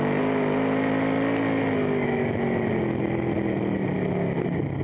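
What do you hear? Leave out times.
Dirt-track stock car's engine heard from inside the cockpit under racing load, its pitch climbing on the straights and falling back into the turns, over and over through the laps.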